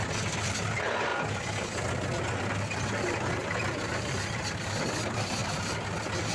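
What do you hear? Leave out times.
Diesel tractor engine running with a steady low drone as the tractor hauls a load of soil along a dirt lane.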